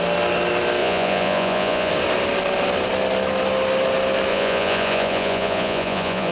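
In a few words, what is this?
race car engine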